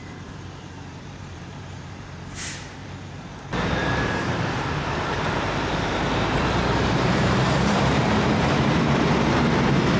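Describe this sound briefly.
Diesel semi-trucks pulling trailers past one after another, with a loud, steady engine drone whose pitch shifts as each one goes by. Passing traffic noise comes through between the trucks.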